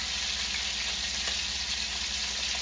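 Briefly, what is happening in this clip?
Two steaks frying in hot oil in one pan: a steady sizzle with small scattered crackles, over a low steady hum.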